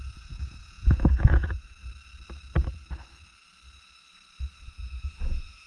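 Camera handling noise: irregular low rumbles and knocks as the camera rubs and bumps against clothing. The loudest cluster comes about a second in, with a sharp click about a second later. Behind it are steady high-pitched tones.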